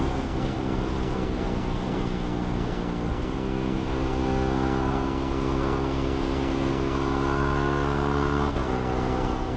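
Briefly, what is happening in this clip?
Yamaha Sniper 155R's 155 cc single-cylinder engine running through an Akrapovic M1 exhaust while being ridden.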